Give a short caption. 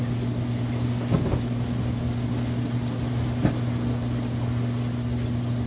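Steady electric hum of aquarium pumps on a saltwater tank's overflow-and-sump system, over a constant rush of circulating water.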